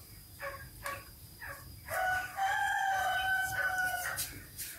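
A rooster crowing once: one long held call of about two seconds, starting about two seconds in. Before it come short faint peeps about every half second.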